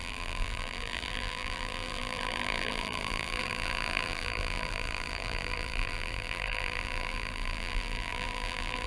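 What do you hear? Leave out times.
Electric RC helicopter (550 size, 6S battery) spooling up and lifting off: a steady whine of the motor and gears with the hum of the rotors.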